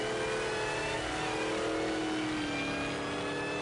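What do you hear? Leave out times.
Car engine heard from inside a moving vehicle, first running and shifting pitch.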